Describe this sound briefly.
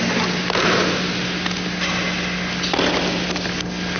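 Thuds and slaps of bare feet and bodies on a mat during aikido throws and breakfalls, a few sharp hits over a steady low hum.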